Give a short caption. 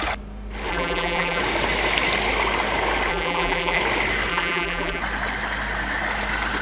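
Small waterfall pouring into a rocky stream: a steady rush of water.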